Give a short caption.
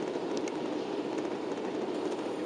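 Steady cabin drone of a shuttle bus on the move, heard from inside, with tyre noise on a wet road.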